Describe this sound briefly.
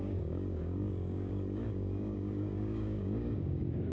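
Sport quad's single-cylinder four-stroke engine running hard on a trail ride, revving up and dropping back again and again as the throttle is worked and gears are shifted, heard from on board.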